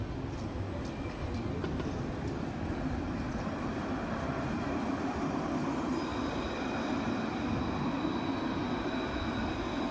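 Alstom Citadis low-floor tram passing close by on its rails, a steady rumble and hiss; a thin high whine joins about five and a half seconds in.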